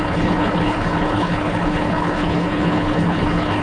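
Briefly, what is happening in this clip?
Metal-turning centre lathe running at a steady speed, its motor and gearing giving a constant machine hum with several held tones.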